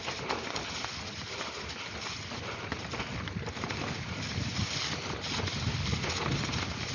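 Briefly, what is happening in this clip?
Mountain bike riding fast down a rocky, leaf-covered trail: tyres crunching over loose stones and dry leaves, with frequent clicks and rattles from the bike, under a low rush of wind on the camera's microphone.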